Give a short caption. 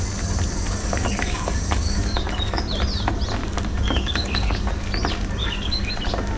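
A flock of budgerigars chattering with many quick, overlapping high chirps and warbles, without a break.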